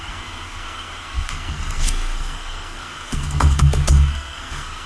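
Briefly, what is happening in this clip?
Typing on a computer keyboard and mouse clicks: scattered clicks early on.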